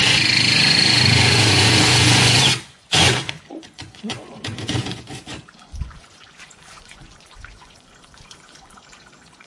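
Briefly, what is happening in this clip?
Cordless drill spinning a diamond hole saw through wet aquarium glass, the cut almost through.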